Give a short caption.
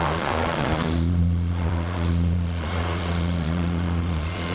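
Propeller motor of a small fixed-wing FPV model plane running steadily in flight, with air rushing over the onboard camera's microphone.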